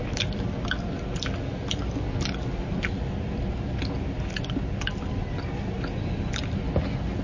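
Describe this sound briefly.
Close-up eating sounds of French fries being chewed, with irregular sharp wet mouth clicks and smacks.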